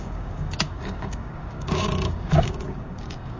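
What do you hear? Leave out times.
Ratcheting cable cutter working through thick aluminium service-drop conductors.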